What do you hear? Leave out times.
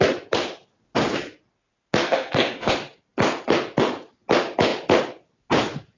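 Group of Masons giving the grand honors: hands, several of them white-gloved, clapped in unison in quick sets of three with short pauses between, repeated several times.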